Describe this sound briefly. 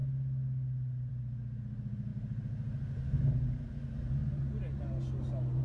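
Coyote V8 of a 2016 six-speed Ford Mustang, heard from inside the cabin while driving. It drones steadily at moderate revs and rises and falls in pitch a few times as it pulls and shifts.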